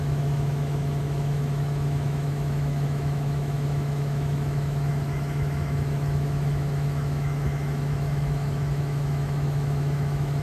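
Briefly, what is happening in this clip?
Motor cruiser's engine running steadily under way, a loud low drone.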